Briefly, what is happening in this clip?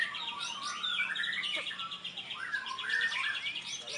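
Several white-rumped shamas (murai batu) singing at once, a dense tangle of overlapping whistles and fast trills.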